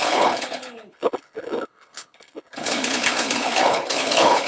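Chainsaw buzzing in two bursts. The first dies away about a second in, with a voice yelling over it. After a short silence, a second, longer burst starts nearly three seconds in.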